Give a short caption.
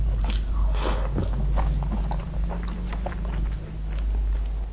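Close-miked mouth sounds of a person eating mutton curry and rice: chewing, with wet smacks and frequent irregular clicks as she bites into a piece of mutton. A steady low rumble runs underneath.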